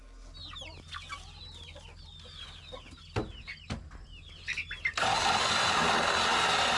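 Hens clucking, a run of short falling calls, with two sharp knocks in the middle. About four and a half seconds in, a loud, steady rushing noise of unclear source starts suddenly and drowns them out.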